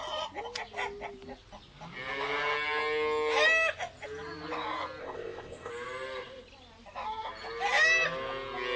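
Farmyard chickens: a rooster crowing twice, each crow a long held call, with hens clucking in between.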